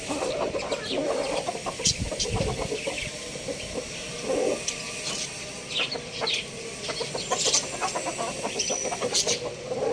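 Chickens clucking: many short, repeated clucks, with scattered sharp clicks.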